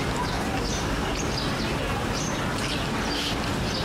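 Birds chirping, many short high calls scattered throughout, over a steady low outdoor background noise.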